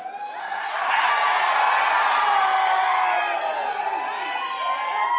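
A packed crowd cheering and screaming, many voices shouting at once. It swells about a second in and stays loud, easing slightly near the end.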